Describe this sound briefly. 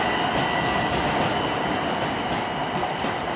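Pittsburgh light rail car passing on street-running jointed-rail track, with a steady high wheel squeal and quick clicks of the wheels over the rail joints.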